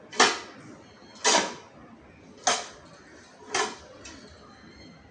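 Short-handled metal hoe chopping and scraping into a pile of garden soil mix, four strokes about a second apart.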